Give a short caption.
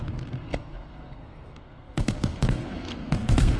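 Aerial fireworks going off: a quick run of sharp bangs and crackles.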